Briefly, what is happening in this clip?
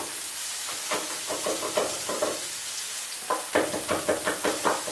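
Chef's knife chopping garlic on a wooden cutting board: scattered knocks.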